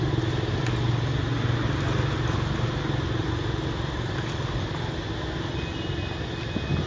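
A motor engine running in the background, a steady low hum that slowly fades. Two faint high thin tones come in near the end.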